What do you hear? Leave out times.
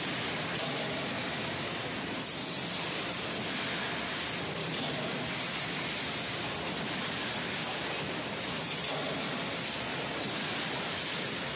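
Steady, loud din of forging-shop machinery: a constant noisy roar with no distinct hammer or press strikes standing out.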